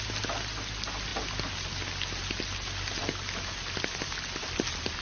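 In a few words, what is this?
rain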